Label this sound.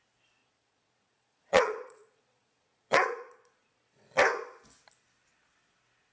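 dog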